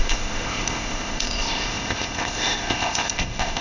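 A few sharp clicks and taps of small clips being handled and worked loose by hand in a car's engine bay. The loudest comes a little over three seconds in, over a steady low rumble.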